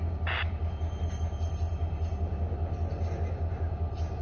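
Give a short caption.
Freight cars rolling slowly past on the rails, shoved by a Norfolk Southern SD40-2 diesel locomotive, with a steady low rumble and engine drone throughout.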